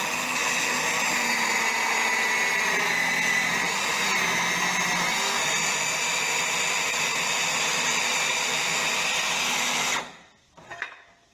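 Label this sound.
circular saw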